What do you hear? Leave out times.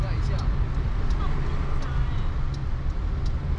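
Car interior noise while driving: a steady low rumble of engine and tyres on the road heard inside the cabin, with scattered faint clicks.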